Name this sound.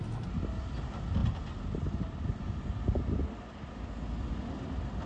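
telehandler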